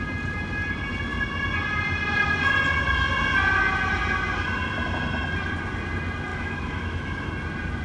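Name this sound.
siren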